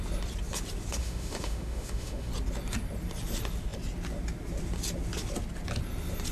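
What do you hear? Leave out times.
Cardboard trading cards being flipped and slid one behind another in the hands, making irregular light clicks and flicks, over a steady low hum.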